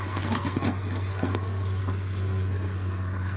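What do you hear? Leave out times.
Handling noise from fishing gear and live bait: scattered sharp clicks and light rustling from hands working a mesh net bag and hook, over a steady low hum.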